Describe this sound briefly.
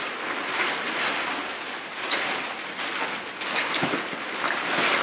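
Inflated thin plastic bags crinkling and rustling as a person moves among them, a dense stream of crackles and small clicks that swells and eases.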